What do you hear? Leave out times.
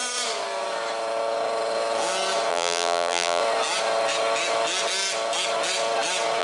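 Small two-stroke petrol engines of 1/5-scale RC off-road trucks running, one holding a steady idle while others rev up and down over it.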